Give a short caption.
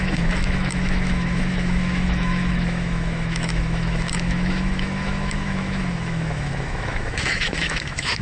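A vehicle engine running steadily over a gravel road, with frequent rattling and clattering.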